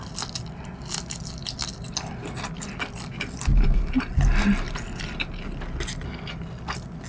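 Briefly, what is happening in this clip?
Close-miked mouth sounds of chewing large shrimp nigiri: wet clicks and smacks scattered throughout.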